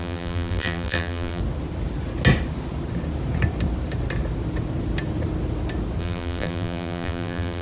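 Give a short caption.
Sharp metal clicks from a pick and tension tool working the keyway of a Kwikset SmartKey lock. About five loud clicks come at irregular intervals.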